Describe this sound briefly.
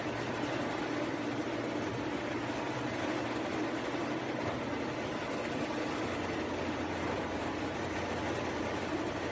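Wood veneer peeling line running: the rotary veneer lathe and the belt-conveyor veneer stacker make a loud, steady machine din with faint steady tones.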